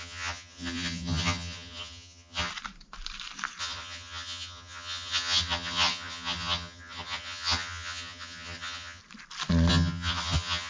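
Crinkling and crackling of a thin plastic mailer bag being handled and cut open with small scissors: a long run of irregular sharp crackles. A brief murmur of voice comes near the end.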